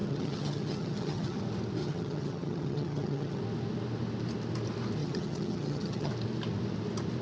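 Tempering sizzling and crackling in hot oil in a kadai on a gas burner, with many small pops over a steady low hum. It cuts off abruptly near the end.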